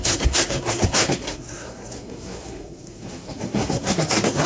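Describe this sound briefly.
Quick scratching and rubbing strokes against the woven cloth of a hut roof and its wooden poles.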